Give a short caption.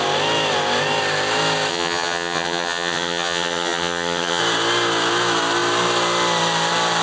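Pro Modified pulling tractor's supercharged racing engine at full power under load as it drags the sled, its pitch wavering and slowly climbing.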